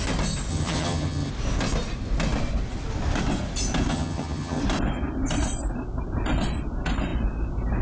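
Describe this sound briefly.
Loaded freight train rolling past fast, its wheels banging over bad rail joints at the crossing in a rapid, uneven run of hard clanks over a steady rumble. The pounding is the sign of worn joints that let the rails move up and down under the wheels.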